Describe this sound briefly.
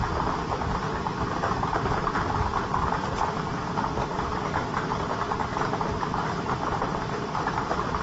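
Lottery ball machine mixing its balls: plastic balls tumbling and clattering against each other and the clear sphere in a faint, continuous rattle of small clicks while the next number is being drawn.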